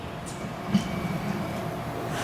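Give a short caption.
Haas VF-E CNC vertical machining center running.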